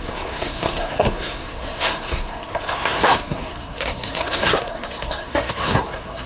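A sealed trading-card hobby box being torn open by hand: faint, irregular crinkling and tearing of its plastic wrap and cardboard, with a sharper rip about a second in and another about three seconds in.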